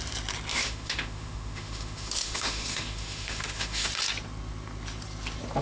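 Post-it notes being peeled off cardstock by hand: a run of short paper rustles and crackles at irregular intervals, over a faint low hum.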